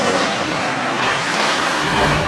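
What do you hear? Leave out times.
Ice hockey play in a rink: a steady hiss of skates on the ice, broken by scattered sharp clicks and knocks of sticks and puck.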